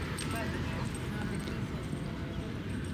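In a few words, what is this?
dog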